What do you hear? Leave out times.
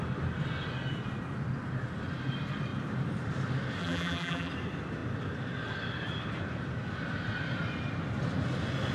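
Double-stack container well cars of a CSX freight train rolling past close by.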